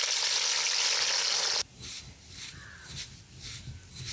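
Sliced onions sizzling loudly as they are dropped into hot oil in a kadai; the hiss cuts off abruptly about two seconds in. After it comes a quieter, rhythmic scraping and rumble: a stone roller grinding roasted coriander on an ammi grinding stone.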